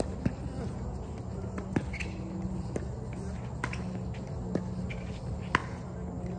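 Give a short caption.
Pickleball paddles striking the plastic ball in a doubles rally: about a dozen sharp pops at uneven intervals, some louder and some fainter, over a steady low hum.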